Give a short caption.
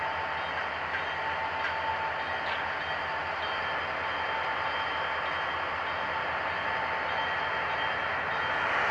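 Heavy diesel engine running steadily, from a rail yard switcher locomotive or a mobile crane.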